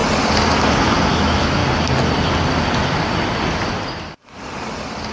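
Steady outdoor traffic noise, an even roadway hum with no distinct events. It cuts off about four seconds in and starts again a little quieter.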